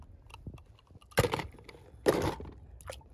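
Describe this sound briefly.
A toy car dunked into a plastic tub of water.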